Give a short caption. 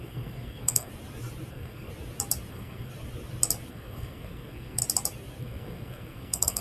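Computer mouse buttons clicking: a scattered series of sharp clicks, some in quick pairs or triples.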